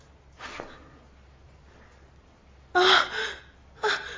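A woman's startled gasps: a short breath about half a second in, then two brief voiced gasps around two and a half and three and a half seconds in.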